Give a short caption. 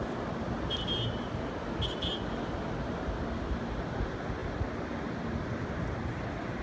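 Steady outdoor din of a large crowd in the street below, heard from high above.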